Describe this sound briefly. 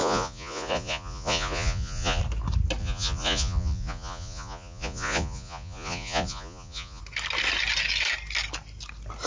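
Close-up eating sounds: chewing and crunching food, with short clicks of spoons against plates.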